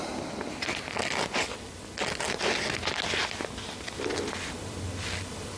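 Crinkly rustling and crackling of a plastic packet being handled as a pinch of fly-tying dubbing is pulled from it. The rustles come in two short clusters, about a second in and again from about two to three and a half seconds in.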